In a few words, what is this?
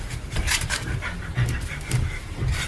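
animal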